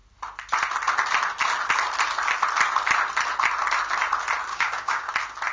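An audience applauding. Clapping starts suddenly about half a second in, holds steady, and dies away near the end.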